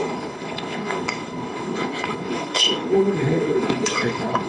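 Metal fork clinking and scraping against a dinner plate while food is picked up: several sharp clinks, the loudest near the middle.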